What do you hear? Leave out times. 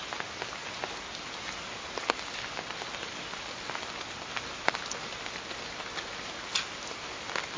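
Steady light rain with scattered sharp drips falling onto wet pavement and leaves.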